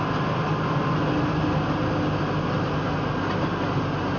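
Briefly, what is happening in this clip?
WCRG 6634 running along the track: steady engine and running noise.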